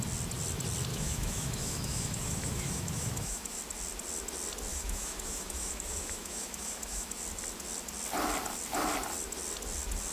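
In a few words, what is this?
insect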